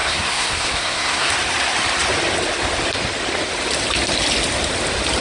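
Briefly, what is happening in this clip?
Heavy thunderstorm rain falling in a steady hiss, with a couple of sharp ticks of drops striking close by.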